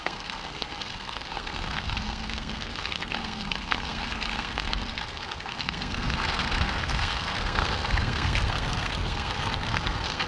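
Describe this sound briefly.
Bicycle tyres crackling and crunching over a gravel path, with wind rumbling on the microphone.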